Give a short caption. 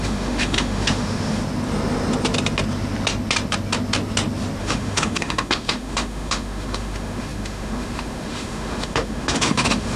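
Knife scraping and cutting into a raw beetroot.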